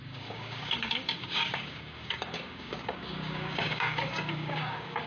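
Metal spoons and dishes clinking and knocking against bowls and a stone mortar as gado-gado is put together: a string of sharp, irregular clinks, the loudest about four seconds in, over a low steady hum.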